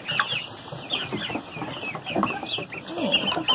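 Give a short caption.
A flock of backyard hens clucking, with many short, high calls overlapping.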